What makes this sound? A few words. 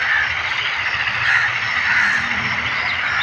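bird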